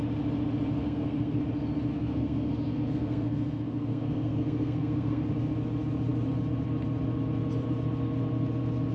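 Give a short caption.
Steady drone of a road vehicle cruising along a highway, heard from inside the cabin: a constant low engine hum over road noise.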